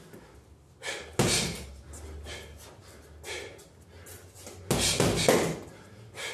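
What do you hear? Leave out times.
Boxing gloves punching a heavy bag.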